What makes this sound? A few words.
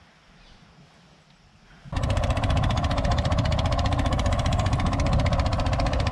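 boat engine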